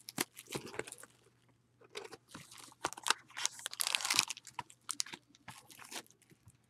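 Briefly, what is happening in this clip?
Trading-card packaging being torn open and cards handled: scattered crinkling, tearing and crunching of wrappers and card stock in irregular short bursts.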